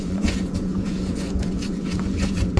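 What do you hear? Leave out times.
Hands kneading pandesal dough on a silicone baking mat: soft, irregular thumps and squishes as the dough is pressed, folded and pushed down, over a steady low hum.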